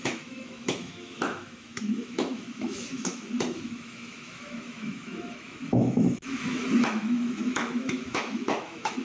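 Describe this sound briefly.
Dark sauce being poured from a bottle into a small plastic measuring cup.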